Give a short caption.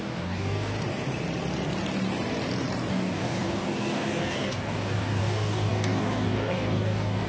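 Samosas sizzling as they deep-fry in a karahi of hot oil, with street traffic and vehicle engines running close by and voices in the background.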